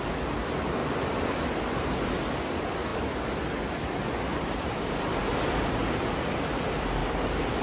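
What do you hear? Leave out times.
Water rushing and churning through the sluices of a lock gate as the water levels are equalized: a steady, even rushing.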